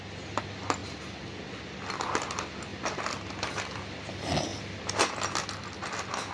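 A few light clicks and knocks from small plastic chess pieces being handled, over a steady low electrical hum.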